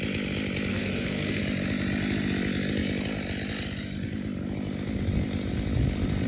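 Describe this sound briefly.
Two-stroke chainsaw engine running steadily without cutting.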